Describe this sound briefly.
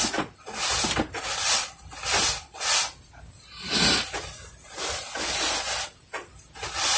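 Paper napkins rustling and crinkling as they are handled and folded, in a run of short, irregular bursts.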